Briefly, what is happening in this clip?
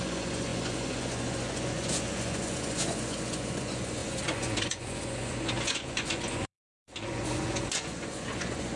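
Diesel tractor engines running at a steady idle, with a low, even hum.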